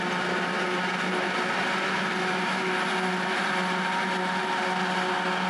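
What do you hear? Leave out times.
A John Deere self-propelled forage harvester at work chopping grass silage. It starts as an even, distant machine noise.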